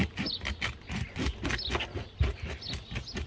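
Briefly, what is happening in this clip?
Fish scaler scraping the scales off a whole snapper in quick, irregular strokes, each stroke a rasping click. Birds chirp now and then in the background.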